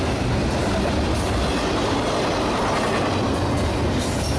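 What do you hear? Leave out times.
Double-stack container train's well cars passing: a steady loud rumble and rattle of steel wheels on the rails, with sharp clicks and clanks at irregular intervals.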